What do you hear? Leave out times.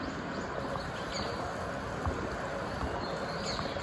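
Steady, faint outdoor background noise with a few soft clicks and faint, brief high chirps.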